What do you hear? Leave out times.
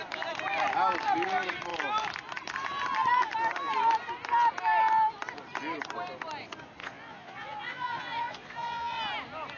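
Indistinct shouts and calls from players and sideline spectators across a soccer field, voices rising and falling in pitch, some calls held briefly.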